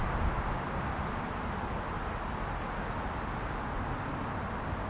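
Steady outdoor wind noise: a hiss of wind through trees and shrubs, with a brief low buffet of wind on the microphone about half a second in.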